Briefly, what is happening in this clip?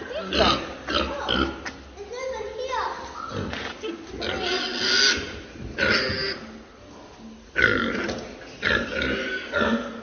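Pigs grunting in a pen, heard among voices.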